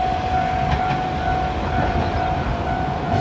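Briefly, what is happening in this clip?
A steady high-pitched tone, held without change in pitch, over a low outdoor rumble.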